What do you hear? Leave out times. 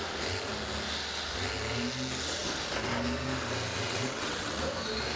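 Several school bus engines running and revving, their pitch rising and falling as the buses drive about on the derby track.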